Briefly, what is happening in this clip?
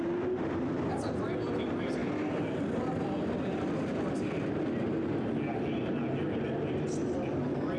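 A pack of dirt modified race cars with V8 engines running at speed, a loud, steady, unbroken engine drone that echoes in an enclosed arena.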